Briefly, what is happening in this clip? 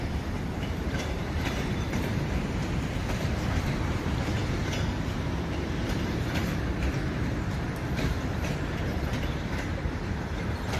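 Passenger coaches rolling slowly into a station.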